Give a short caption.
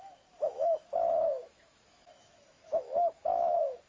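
Spotted dove (tekukur) cooing.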